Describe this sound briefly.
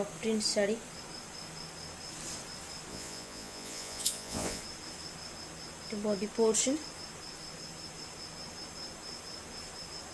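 A cricket chirping in a steady, fast pulsing trill.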